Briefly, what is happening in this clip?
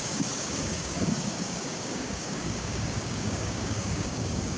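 Steady outdoor hiss, strongest in a high, shrill band.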